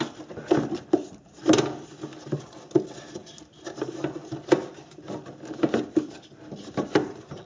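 Hands handling a metal battery tray and the parts around it in a car's engine bay: irregular light knocks, clicks and scrapes, the sharpest knock about one and a half seconds in.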